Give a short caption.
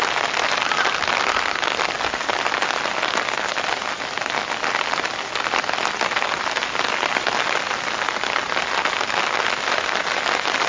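Heavy rain pouring steadily onto hard surfaces.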